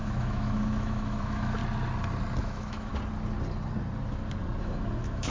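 Boat engine idling with a steady low drone, with a single knock about halfway through and a brief clatter near the end.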